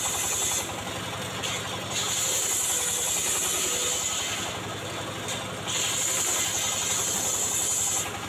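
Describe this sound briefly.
Cart-mounted circular saw cutting acacia planks, its engine running steadily throughout.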